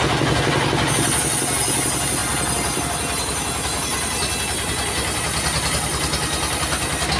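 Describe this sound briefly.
Diesel-driven portable bandsaw sawmill running steadily while its blade saws a log into planks, a high hissing whine coming and going several times as the blade cuts through the wood.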